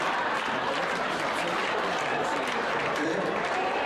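Audience applauding steadily, a dense wash of clapping with crowd voices mixed in, in response to a joke's punchline.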